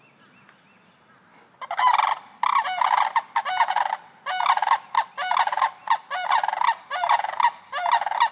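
A pair of sandhill cranes calling together, their loud rolling, rattling calls starting about one and a half seconds in and repeating two or three times a second, the upright-necked display of a unison call.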